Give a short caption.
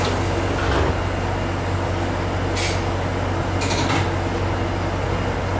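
Diesel engine of a KiHa 220 series railcar idling at a station stop, heard from the driver's cab.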